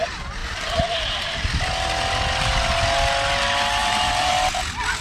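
Small electric motors of a toy remote-control monster truck whirring, with a steady whine from about one and a half to four and a half seconds in.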